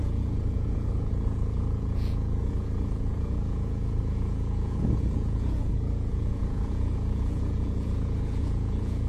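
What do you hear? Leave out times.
A 150 cc motorcycle engine running steadily while the bike rides along a rough dirt road, with noise from the road and the ride.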